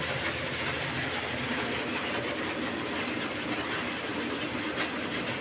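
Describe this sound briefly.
Stone crusher plant machinery running: a loud, steady mechanical din with a low hum underneath, unbroken throughout.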